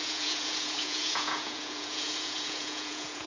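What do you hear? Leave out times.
Curry gravy sizzling in a non-stick kadhai as a marinade-and-water mix is stirred into hot fried masala with a spatula, a steady hiss over a constant hum.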